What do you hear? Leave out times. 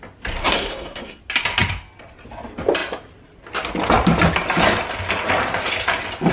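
Metal kitchen utensils and gadgets clattering and clinking as a junk drawer is emptied and its contents sorted through on a counter.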